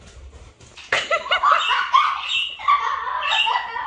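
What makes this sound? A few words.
parakeet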